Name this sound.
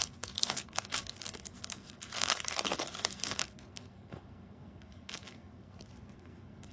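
foil wrapper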